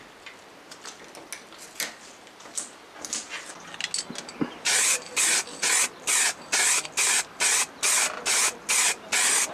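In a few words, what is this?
spray paint can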